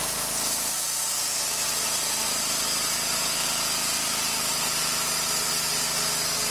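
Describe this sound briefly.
Gasoline engine of a portable band sawmill running steadily under load while the band blade cuts through a log, with a hiss over the engine note.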